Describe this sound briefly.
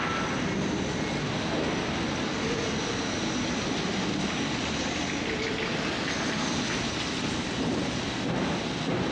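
Steady hiss of a rain-wet city street.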